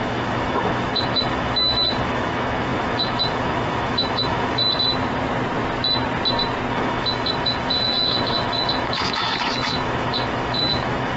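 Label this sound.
radiation detector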